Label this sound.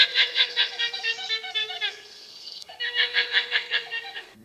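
farm animals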